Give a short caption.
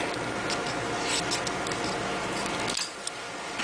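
Metal cutters working on an arrow shaft that pierces a kitten's head, giving three sharp clicks.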